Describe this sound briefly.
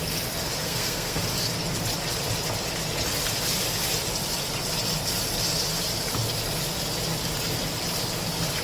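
Mutton pieces sizzling steadily in hot oil in a karahi as they are stirred, the meat being browned (bhuna) in oil.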